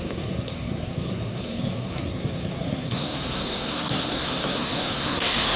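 Pangsit (wontons) deep-frying in hot oil in a wok. The sizzling is faint at first and gets louder in two steps, about halfway and again near the end, as more wontons go into the oil. A few light clicks sound along the way.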